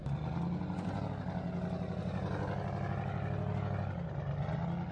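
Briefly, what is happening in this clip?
Chevrolet Silverado's Duramax turbo-diesel V8 revving hard under load as it pulls on a tow chain.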